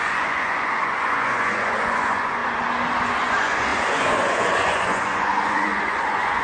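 Steady rush of dense road traffic, mostly tyre noise, with no single vehicle standing out.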